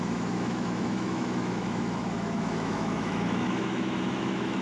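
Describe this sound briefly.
JCB backhoe loader's diesel engine running steadily as the machine works with its front loader bucket down in the soil.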